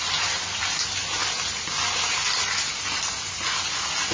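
Lala clams sizzling in a nonstick wok as they are stirred gently with a wooden spatula, with a few soft scrapes of the spatula against the pan. The steady hiss comes from the clams' own liquid being fried off.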